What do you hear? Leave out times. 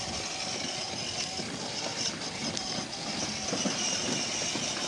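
Battery-powered ride-on toy car running, its electric drive motors whining steadily and its plastic wheels grinding over rough concrete.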